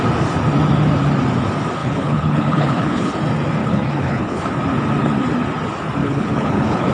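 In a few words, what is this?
man grunting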